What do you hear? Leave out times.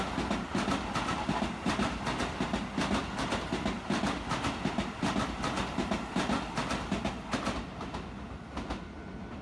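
Keisei Line electric commuter train passing through the station at speed: a steady rumble with its wheels clacking rapidly over the rail joints, fading away as the train recedes.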